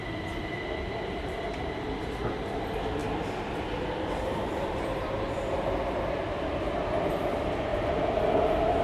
Zuoying - Broadcast Message
Kaohsiung Mass Rapid Transit, from Ecological District Station to Houyi Station, Sony ECM-MS907, Sony Hi-MD MZ-RH1
高雄市 (Kaohsiung City), 中華民國, 29 March 2012